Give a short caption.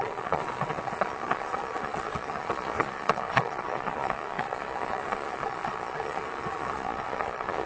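Piko G-scale BR 80 model locomotive running on brass track, heard from on board the train: a steady whir of the electric motor and gears, with a rattle and scattered sharp clicks of wheels crossing rail joints.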